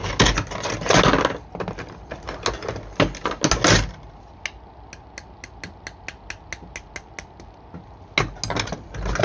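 Small metal parts of a Dunhill lighter clicking and rattling as they are handled and fitted together, with bursts of clatter at the start and near the end. In the middle comes a run of quick, even ticks, about four a second for nearly three seconds.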